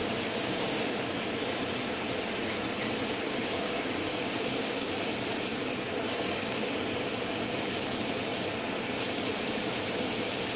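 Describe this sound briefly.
Steady hum of a spray booth's extractor fan, with an airbrush spraying thinned paint over it.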